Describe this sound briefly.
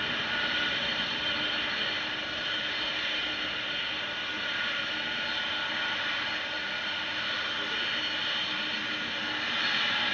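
Four Pratt & Whitney PW4056 turbofans of a Boeing 747-400 freighter running at low taxi thrust as it turns onto the runway.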